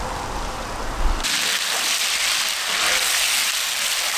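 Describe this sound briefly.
Meat and potatoes sizzling in a large hot pan.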